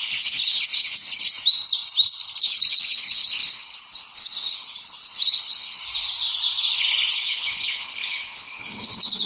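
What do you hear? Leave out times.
Small birds chirping and trilling in a dense, overlapping chorus of rapid high chirps that swell and fade in waves.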